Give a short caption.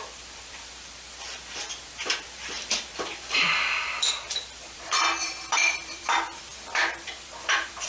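Hand tools and bolts clinking and tapping against the metal of an engine and automatic transmission during assembly: scattered sharp clinks and short ringing pings.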